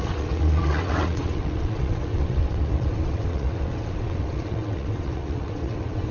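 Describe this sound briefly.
Fish pieces in black bean and oyster sauce sizzling and bubbling in a hot nonstick wok, with the stove just switched off. Three brief scrapes of the spatula come through, with a low hum underneath.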